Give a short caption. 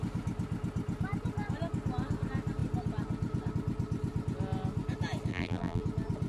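Outrigger boat's engine running steadily under way, with a fast, even chugging beat.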